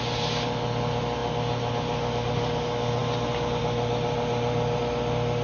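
A steady mechanical hum with a constant mid-pitched tone over a low drone, unchanging throughout.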